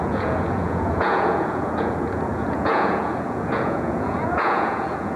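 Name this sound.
street ambience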